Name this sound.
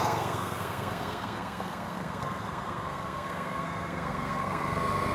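traffic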